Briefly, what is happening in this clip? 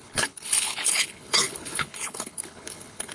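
Hand hammer striking a steel chisel bar into rock to chip out gold ore.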